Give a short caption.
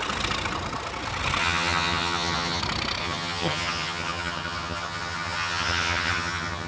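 Locomotive-hauled train passing on the line at moderate level.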